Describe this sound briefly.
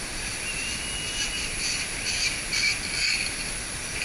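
Rainforest ambience: a steady high-pitched insect drone.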